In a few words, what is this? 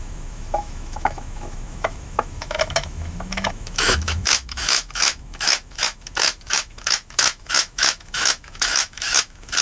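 impact driver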